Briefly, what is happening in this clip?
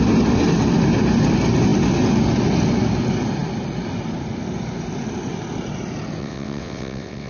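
A pack of Briggs & Stratton LO206 four-stroke racing kart engines running past together.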